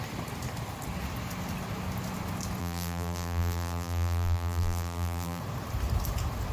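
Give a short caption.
Rain shower falling steadily, with fine drop ticks.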